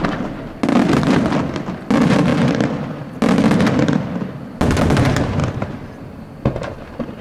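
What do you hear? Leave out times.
Aerial firework shells bursting.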